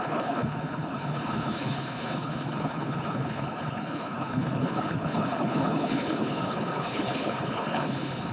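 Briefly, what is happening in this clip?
Car driving sound heard from inside the cabin.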